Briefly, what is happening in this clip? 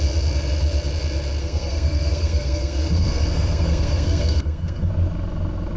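Boat engine running steadily under way, a low rumble mixed with water noise.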